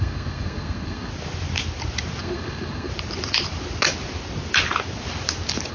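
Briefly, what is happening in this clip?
Plastic lipstick tubes and caps clicking and tapping as they are handled and uncapped: about eight short, sharp clicks spread unevenly.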